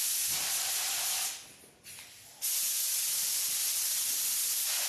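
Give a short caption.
Compressed-air gravity-feed spray gun hissing as base coat blending solvent is sprayed onto panels: a series of trigger pulls.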